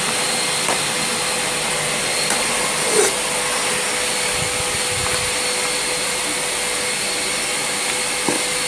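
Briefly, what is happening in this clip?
A metal spoon knocking and clinking against a steel pot and a plastic container while cooked rice is scooped across: about nine short, sharp knocks at irregular intervals.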